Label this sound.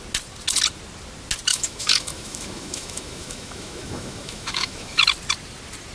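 rifle handling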